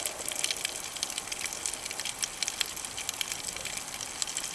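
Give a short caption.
Underwater reef ambience: a steady fine crackling of tiny clicks, with a few short low gurgles.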